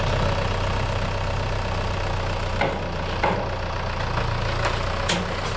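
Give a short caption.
Diesel engine of a farm tractor with a front loader running steadily.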